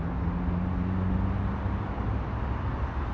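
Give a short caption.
Steady road traffic rumble on a wide city avenue.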